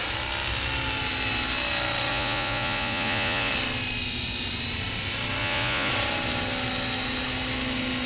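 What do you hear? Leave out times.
Radio-controlled Guru Z model helicopter flying on 8-degree wooden rotor blades: a high whine over a lower rotor hum, its pitch wavering up and down as the heli manoeuvres.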